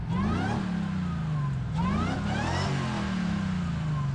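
Plymouth Barracuda's engine revved twice while standing, the pitch climbing sharply and sliding back down to idle each time.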